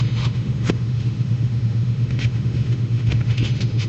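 Hands handling a plastic toy capsule and a rolled paper sticker strip: a few brief rustles, a sharp click about a second in, and more rustling near the end, over a steady low hum.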